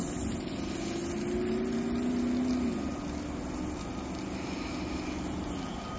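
A motor vehicle engine running, its pitch rising slowly over a couple of seconds and then dropping about two and a half seconds in.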